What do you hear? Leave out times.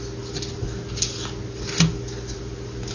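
2017 Topps Series 1 baseball cards being slid off a stack by hand and laid on a pile one at a time.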